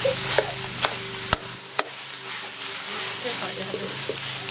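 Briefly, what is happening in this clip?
Food frying and sizzling in a pan while it is stirred.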